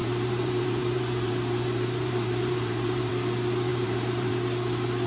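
Steady electric hum of a Hardinge collet lathe running at low speed: a low hum with a fainter higher tone above it.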